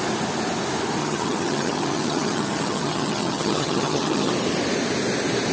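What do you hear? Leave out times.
Waterfall.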